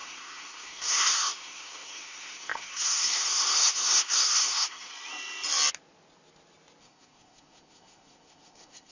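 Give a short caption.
A box elder bowl blank being worked on a wood lathe.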